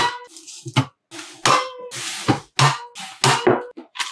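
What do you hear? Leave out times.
Several sharp knocks and clacks as a loaf of soap and a plastic cutting guide are handled and set down on a table, with paper crinkling in between.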